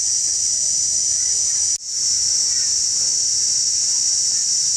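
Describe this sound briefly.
Steady, high-pitched drone of insects, with a few faint bird calls now and then. The sound dips briefly at a few edits.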